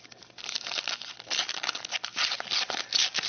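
Foil wrapper of a 2011 Panini Prestige football card pack being torn open and crinkled by hand. The crackling starts about half a second in and goes on in quick, uneven rustles.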